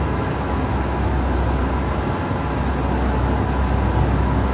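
Classic Cadillac V8 engine idling steadily, a continuous low rumble, heard inside a concrete parking garage.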